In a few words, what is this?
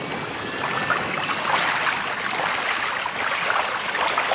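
model airplane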